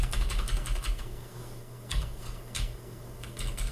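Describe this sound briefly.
Computer keyboard typing.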